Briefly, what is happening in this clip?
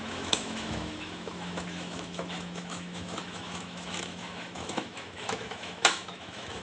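Packing tape being pulled off a handheld tape-gun dispenser and torn off against its blade, in several loud short pulls, with the cardboard box being handled in between.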